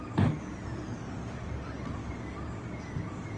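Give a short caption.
Sharp knocks on a bakery worktable as dough and tools are handled.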